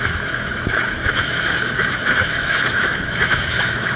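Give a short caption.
Small boat's motor running steadily under way, a constant whine with occasional light knocks from the hull on the chop.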